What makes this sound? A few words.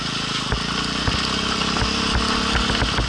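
motorcycle engine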